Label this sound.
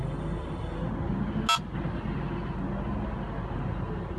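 radar detector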